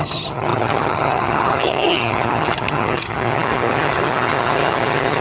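A thump at the start, then the steady low hum of idling vehicle engines, with a brief murmur of voices.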